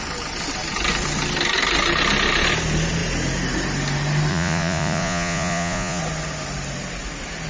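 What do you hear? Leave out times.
A small Suzuki car drives slowly past close by and away, its engine running.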